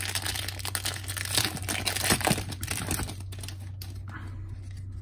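Foil wrapper of a Donruss trading card pack being torn open and crinkled by hand. The crinkling lasts about three and a half seconds, then dies away.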